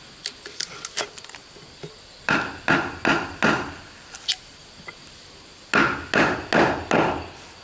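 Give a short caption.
Hand tool chopping wood: quick blows in bursts of three to six.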